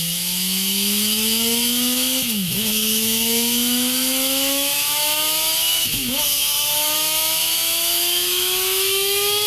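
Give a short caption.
2017 Suzuki GSX-R1000's inline-four engine pulling hard on a dynamometer, revs climbing steadily and dropping back at each gear shift, over a steady hiss. It runs first through the stock silencer.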